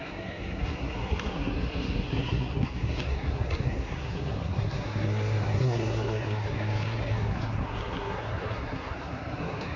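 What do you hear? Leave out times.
Road traffic.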